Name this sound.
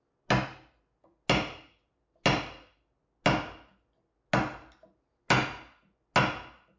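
woodworking tools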